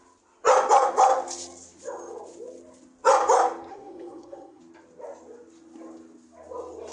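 Dog barking: two loud bouts of several quick barks each, about half a second in and again about three seconds in, with softer barks between.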